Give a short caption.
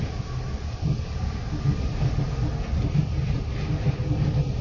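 Nippori-Toneri Liner rubber-tyred automated guideway train running along its elevated concrete guideway, heard from inside the front car: a steady low rumble of tyres and running gear.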